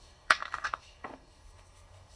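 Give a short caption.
A few light clicks and taps from handling a plastic dog puzzle and a utensil.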